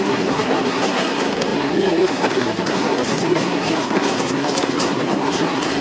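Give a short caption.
Railway wagons rolling past on the rails: a steady wheel rumble with rapid clickety-clack over the rail joints.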